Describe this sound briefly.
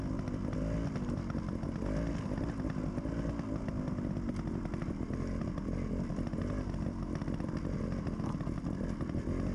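GasGas TXT 250 two-stroke trials bike engine running while riding, its pitch rising and falling with the throttle.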